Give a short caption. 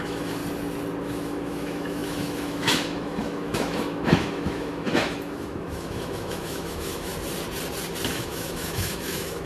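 Plastic squeegee rubbing a vinyl decal down through its transfer paper on a vehicle door.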